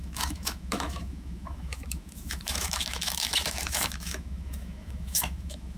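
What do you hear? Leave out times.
A Digimon card booster pack's shiny wrapper being torn open.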